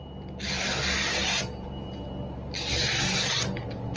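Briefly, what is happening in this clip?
Freshly sharpened kitchen knife slicing through a sheet of catalogue paper in a paper-cutting sharpness test.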